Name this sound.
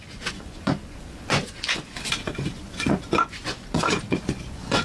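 tool strikes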